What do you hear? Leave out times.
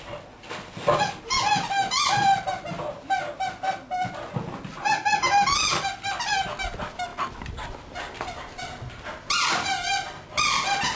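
Squeaky dog toy squeaking in quick runs of short squeaks as a beagle chews and squeezes it, with a few brief pauses between runs.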